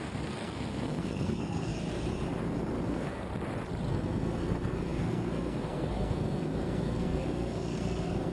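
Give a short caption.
Go-kart engine running hard, heard from the driver's seat, its pitch falling and rising again several times as the throttle is lifted and reapplied through the corners.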